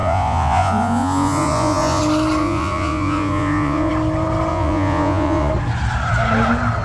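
Drift cars on the track with tyres screeching: one engine revs up about half a second in and holds a steady high note for about five seconds, then another engine note climbs near the end.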